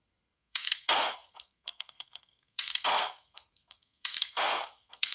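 AR-15 fitted with a Mantis Blackbeard auto-resetting trigger system dry-firing four times, a second or two apart. Each trigger pull is a sharp click followed a fraction of a second later by a second click.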